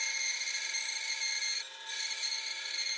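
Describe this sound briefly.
Bandsaw with a wide, nearly new blade cutting a glued-up wooden guitar body blank along straight lines: a steady, loud whine made of several high tones, dipping briefly a couple of times.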